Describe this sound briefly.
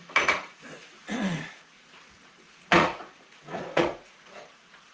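Steel parts and hand tools clanking and knocking on a metal workbench.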